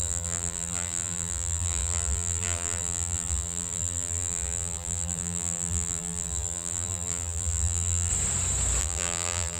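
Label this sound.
steam locomotive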